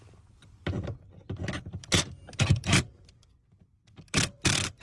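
Short bursts of metal clinking and rattling from a socket on a Ryobi 18V impact tool being worked onto a car seat's mounting bolt: four quick bursts, a pause, then three more near the end.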